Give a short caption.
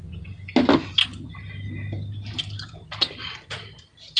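Scattered sharp clicks and knocks as a can of sweetened condensed milk is handled against a blender jar.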